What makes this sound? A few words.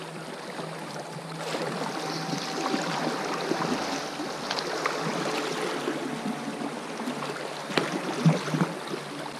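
river water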